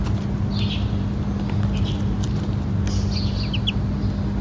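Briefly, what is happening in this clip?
Young chicks peeping: short high chirps, often in quick runs, all through, over a steady low hum.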